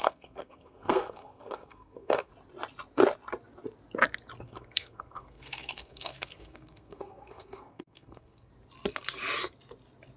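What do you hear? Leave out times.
Close-miked chewing and crunching of crispy smashed fried chicken (ayam geprek) eaten by hand, a rapid run of sharp crunchy bites.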